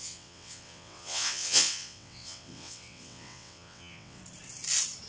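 A few light clicks and taps of a metal spoon against a glass mixing bowl as chocolate sprinkles are spooned into batter, the sharpest click a little under two seconds in, another near the end, over quiet room tone.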